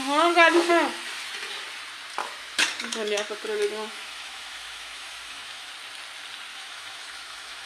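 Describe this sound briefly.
Potato and flat-bean stir-fry sizzling in an aluminium kadai while a spatula stirs and scrapes it.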